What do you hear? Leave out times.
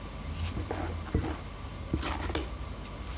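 A spatula folding thick cream-cheese filling in a glass mixing bowl: soft squishing, with several sharp taps of the spatula against the glass.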